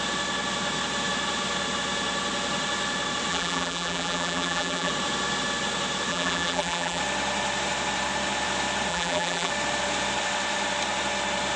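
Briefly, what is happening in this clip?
Tractor engine and a grain cart's auger drive running steadily, with several steady whining tones over the engine noise.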